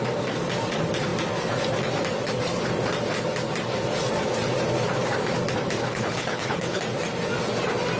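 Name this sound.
hammer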